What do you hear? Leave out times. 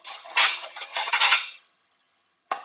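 Pressed-steel and plastic parts of a 1970s Tonka toy dump truck handled and taken apart by hand: irregular clinks, taps and rattles of thin metal pieces, in short clusters with brief pauses between.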